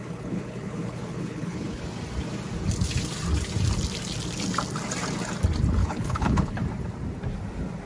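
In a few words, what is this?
splashing water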